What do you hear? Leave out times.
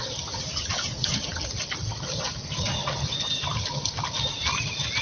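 Pigs rooting and chewing barley fodder, faint scattered crunches and snuffles.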